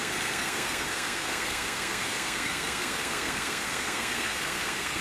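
Steady rush of flowing river water, an even hiss with no let-up.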